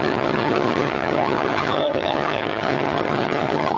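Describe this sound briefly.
Spinning wild-mouse roller-coaster car rolling along its steel track toward the chain lift, giving a steady loud rattle and clack of wheels on rail.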